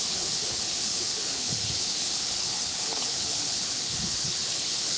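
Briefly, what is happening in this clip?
Steady hiss of escaping steam from a steam locomotive.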